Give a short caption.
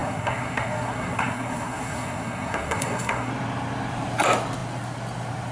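A small metal driver clicking and scraping against tiny screws in a Braillo magnet rack's pivot-arm bar as they are loosened one by one.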